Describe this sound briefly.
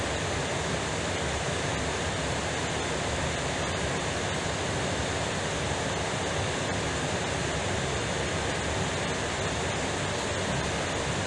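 Steady hiss and rumble inside the cockpit of an Airbus A320ceo as it rolls along the runway and taxis off after landing.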